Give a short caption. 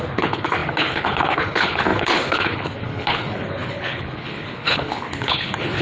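Plastic bag and bubble wrap crinkling and crackling as a wrapped package is handled and unpacked.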